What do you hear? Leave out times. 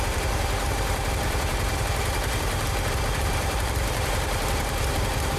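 Garden tractor engine idling steadily.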